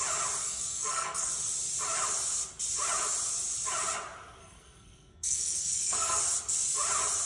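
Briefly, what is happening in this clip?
Paint spray gun on an extension pole hissing as it sprays black dry-fall paint onto sheet-metal ductwork.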